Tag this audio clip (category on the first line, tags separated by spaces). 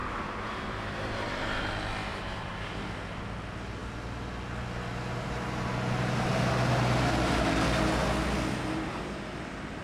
Soundscapes > Urban
ambience atmosphere Balayan birds car cars engine engines field-recording highway honking horn jeepney motorcycle motorcycles people Philippines police-siren road soundscape suburban traffic trucks vehicles voices